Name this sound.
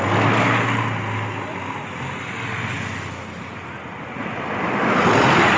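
backhoe loader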